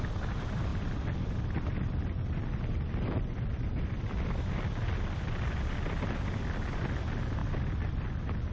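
Steady wind and road noise from a car driving on an asphalt road: a continuous low rumble and hiss with no clear engine note.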